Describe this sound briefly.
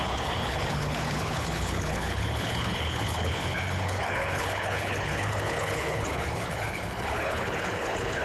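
Model steam locomotive, a New York Central J1e Hudson, running past at the head of a passenger train: a steady rolling rumble from the train on the layout track.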